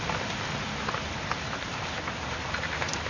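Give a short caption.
Steady hiss with faint scattered metal clicks and taps as a castellated nut is worked off a front wheel hub spindle with channel-lock pliers.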